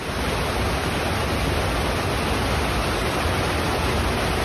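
Steady rush of running water, an even, unbroken noise.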